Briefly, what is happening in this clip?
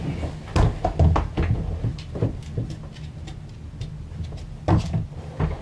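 A person shifting and settling onto a bed.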